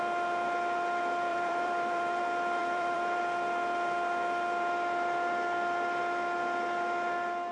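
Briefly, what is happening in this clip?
Disc sander motor running at steady speed: a constant whine made of several steady tones over a hiss.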